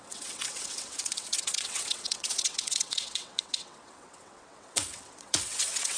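Freshly felled small tree coming down, its twigs crackling and rustling through the leaves and undergrowth, then two knocks about four and a half seconds in and a louder rustle of dry leaves near the end.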